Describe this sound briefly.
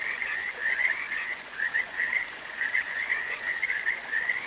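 Frogs calling at a pond.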